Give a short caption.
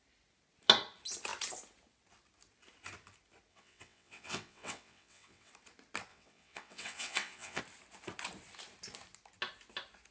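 Scissors cutting and tearing packing tape along the seam of a cardboard box, with the cardboard and tape crinkling. Irregular snips and rips come and go.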